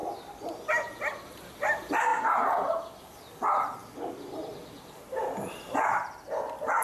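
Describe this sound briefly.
A dog barking repeatedly, about ten short, irregular barks.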